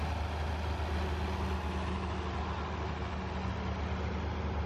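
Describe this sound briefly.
Farm tractors pulling hay wagons drive slowly past one after another, their engines running steadily at low speed with a continuous low drone.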